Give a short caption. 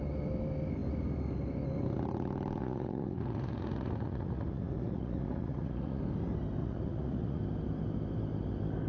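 Triumph Daytona 675's three-cylinder engine running as the motorcycle rides along in a group of bikes, its pitch rising and falling with the throttle.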